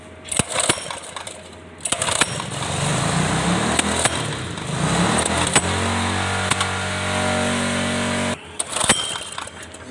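Briggs & Stratton single-cylinder gasoline engine on a concrete power trowel being pull-started: a short pull about half a second in, then it catches about one and a half seconds in. It runs unevenly for a few seconds, settles into a steady run, and cuts off suddenly near the end.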